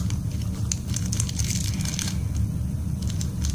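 Plastic packaging crinkling and tearing as a Shopkins blind basket is opened by hand: a run of scattered crackles and rustles over a steady low hum.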